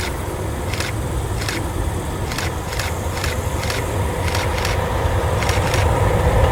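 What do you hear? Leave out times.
Diesel shunting locomotive of the DB V 60 type passing by on the track.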